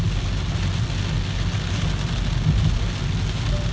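Rain hitting a car's windscreen, over a steady low rumble of tyres on a wet road and engine from inside the moving car.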